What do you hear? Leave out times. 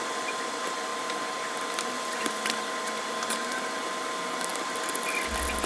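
Hand-sewing by needle and thread through a plastic snapback strap and cap fabric: scattered small clicks and light rustling of fingers, needle and thread. These sit over a steady background hiss with a faint steady tone.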